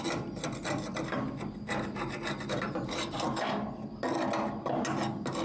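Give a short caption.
Rapid strokes of a hand file rasping on a part, in uneven runs with short pauses between them.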